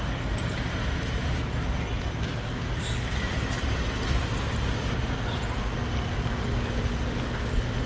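Steady low outdoor rumble with no distinct events standing out.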